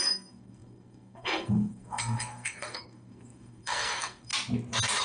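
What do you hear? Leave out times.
Metal tools and drill bits being handled.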